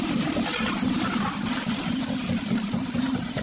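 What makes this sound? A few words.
motor hum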